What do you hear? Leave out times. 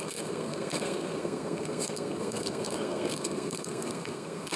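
Bouncy clay stretched, torn apart and kneaded by hand: faint, irregular crackles and small tearing, squishing sounds.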